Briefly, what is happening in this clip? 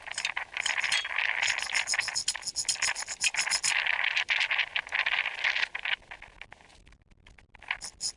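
Metal chain and hoist hardware rattling, clinking and scraping in irregular bursts as they are handled.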